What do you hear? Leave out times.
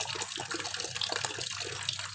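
A thin stream of tap water splashing steadily into a shallow red plastic tray of water.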